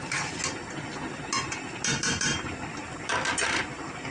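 A spoon stirring thick, reduced tomato and pepper sauce in a stainless steel pot, scraping and clinking against the pot's sides and bottom in irregular strokes, bunched around two and three and a half seconds in.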